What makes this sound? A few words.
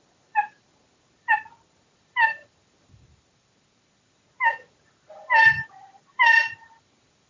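parakeet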